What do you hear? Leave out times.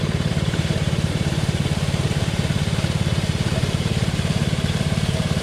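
Honda HSS928 snowblower's single-cylinder engine running steadily under load while its auger and impeller chew through and throw heavy wet snow and slush.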